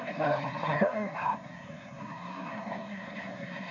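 A man's voice calling out loudly for about the first second and a half, then a quieter steady background of crowd noise.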